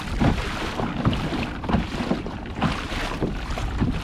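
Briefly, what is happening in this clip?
Sea water slapping and splashing irregularly against the bow of a kayak moving through small chop, with wind buffeting the microphone.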